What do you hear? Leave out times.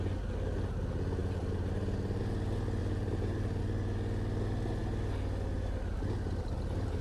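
Honda Africa Twin's parallel-twin engine running at low speed under the rider on a rough, rocky dirt track.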